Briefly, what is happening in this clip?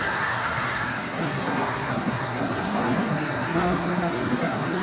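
HO-scale model diesel locomotives running past close by, with a steady whir of their electric motors and gearing and metal wheels rolling on the track.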